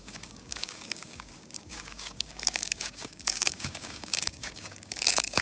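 White slime with foam rings mixed in, kneaded and squeezed by hand, giving a dense run of sticky crackles and pops. They grow thickest about halfway through and again near the end.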